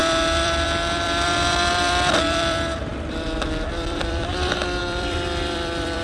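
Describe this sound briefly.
Sport motorcycle engine running hard at high revs while riding at speed, its pitch climbing slowly.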